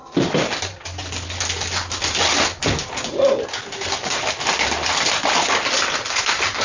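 A plastic anti-static bag crinkling and crackling as a graphics card is handled in it. The crinkling starts sharply about half a second in and turns into a dense, continuous crackle.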